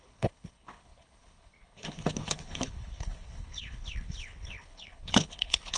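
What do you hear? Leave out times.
Close rustling, knocks and low rumble near the microphone.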